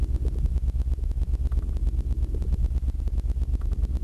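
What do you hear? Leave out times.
A low hum, pulsing rapidly and evenly.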